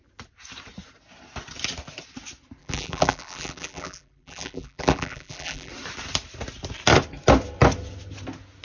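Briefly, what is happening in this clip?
Glossy alphabet sticker sheets being handled and flipped through: paper rustling and crinkling, with a few sharp taps and clicks.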